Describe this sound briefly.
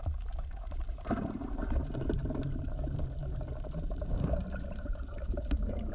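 Water rushing and gurgling against an underwater camera as it is moved fast through the sea, a steady low wash.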